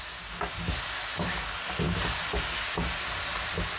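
Sliced mushrooms sizzling in a frying pan on high heat while being stirred, the utensil knocking against the pan about seven times.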